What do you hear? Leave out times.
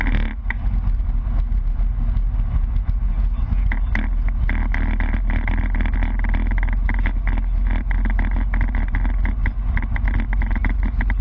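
BMW E30 rally car's engine running hard at speed, heard from inside the cabin over steady road and tyre noise, with occasional sharp knocks.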